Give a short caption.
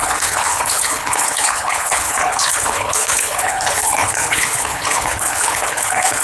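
Rain falling on broad plant leaves and wet ground: a steady hiss full of many small, scattered drop hits.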